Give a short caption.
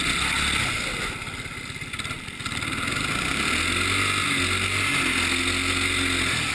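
Ice kart's engine running under throttle, heard from the kart itself, its pitch rising and falling through the corners.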